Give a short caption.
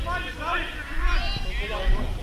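Indistinct shouts and calls from players across a five-a-side football pitch, with several sharp thuds of the ball being kicked; the loudest knock comes late on.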